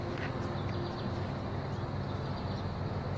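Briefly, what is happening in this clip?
Field ambience: faint, short chirps of birds and insects over a steady low rumble.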